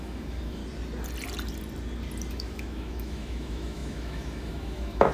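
Water poured from a small glass bowl into a ceramic bowl, a faint trickle and drips. Two short sharp knocks come near the end.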